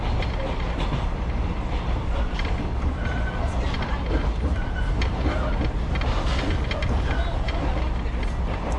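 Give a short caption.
Echizen Railway train running at speed, heard from inside the passenger car: a steady low rumble of wheels on rails with occasional clicks.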